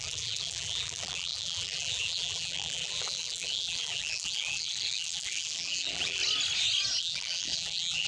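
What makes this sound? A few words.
pig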